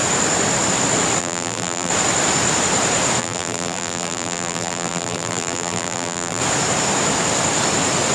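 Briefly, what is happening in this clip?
Steady outdoor ambience: an even hiss with a constant high-pitched whine above it.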